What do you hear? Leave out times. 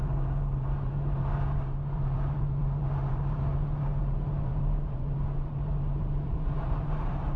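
Car driving at a steady cruise, heard from inside the cabin: a steady low engine drone over broad road and tyre noise.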